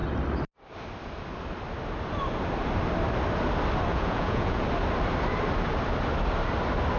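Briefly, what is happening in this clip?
Steady rush of water and general crowd din echoing through an indoor water park.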